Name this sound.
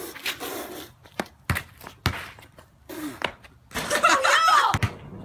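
basketball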